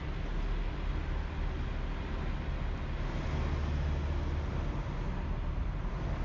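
Semi truck's diesel engine running as the truck creeps through a slow turn, heard from inside the cab: a steady low drone that grows louder for a moment about three and a half seconds in.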